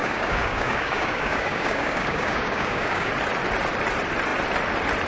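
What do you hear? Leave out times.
Concert audience applauding: dense, steady clapping with no letup.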